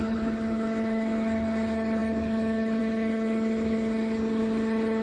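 Hydraulic power unit of an aluminium baler running, its pump and motor giving a steady pitched hum.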